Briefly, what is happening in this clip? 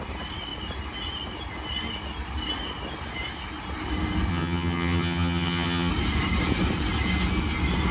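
Freight train rolling past, its wheels squealing on the rails.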